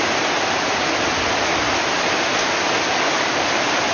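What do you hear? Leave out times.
Heavy monsoon rain pelting corrugated metal roofs and muddy ground, with water streaming off the roof edges: a dense, steady rush that doesn't let up.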